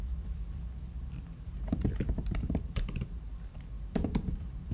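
Typing on a computer keyboard: a quick run of key clicks about two seconds in, then a few more keystrokes near the end, over a low steady hum.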